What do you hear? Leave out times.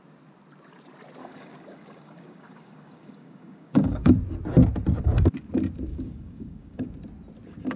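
A plastic fishing kayak coming ashore at a concrete launch ramp.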